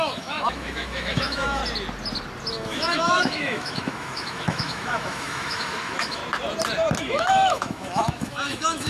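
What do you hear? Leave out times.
Football players and coaches shouting across an open pitch during play, with sharp thuds of the ball being kicked.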